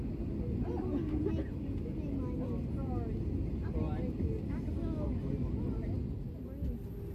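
Indistinct chatter of passengers inside an airliner cabin over a steady low cabin rumble, with one thump near the end.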